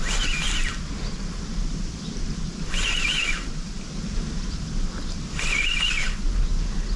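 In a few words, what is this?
fishing reel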